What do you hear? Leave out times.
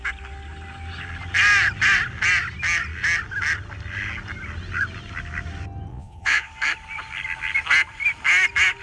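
Geese and ducks calling in rapid runs of honks and quacks.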